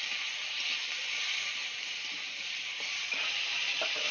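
Okra pieces sizzling steadily as they fry in oil in a pan, with a few light knocks of stirring about three seconds in and near the end.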